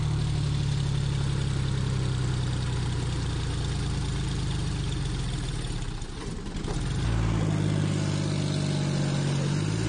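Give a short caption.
John Deere 5036D tractor's three-cylinder diesel engine working hard, with its rear wheels in deep mud and a loaded soil trolley behind.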